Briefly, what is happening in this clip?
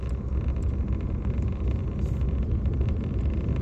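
Steady low rumble of a vehicle driving along a road, continuous throughout.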